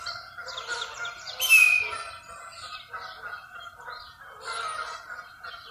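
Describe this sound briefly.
Dawn chorus of songbirds.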